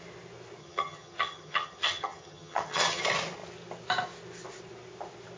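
Metal spoon knocking and scraping against a pot while pasta is stirred together with the other ingredients: irregular clinks, with one louder, longer scrape about two and a half seconds in.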